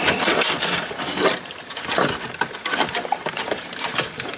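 Copper ground wire being pushed into the ground bus bar of a breaker panel and its terminal screw tightened down: a run of irregular metal clicks and scrapes, the sharpest in the first second and a half, smaller ones after.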